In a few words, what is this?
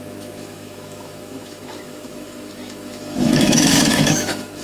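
sewing machine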